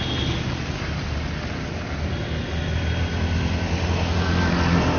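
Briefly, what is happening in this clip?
A heavy vehicle's engine running with a steady low hum over general traffic noise.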